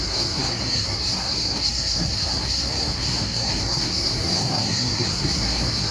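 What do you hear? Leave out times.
Steady, high-pitched chorus of insects trilling without a break, over a low rumble.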